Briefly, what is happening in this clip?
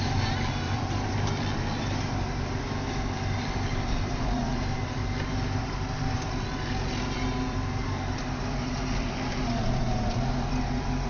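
SAME Silver 90 tractor's diesel engine running steadily under load while it pushes snow with a front plough blade, heard from inside the cab, with a wavering whine above the engine note.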